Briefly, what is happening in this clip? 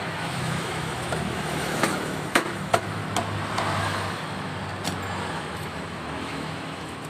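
Steady street traffic hum with a handful of sharp metal clicks and knocks as the CVT cover of a Honda BeAT scooter is fitted back on and fastened by hand tools.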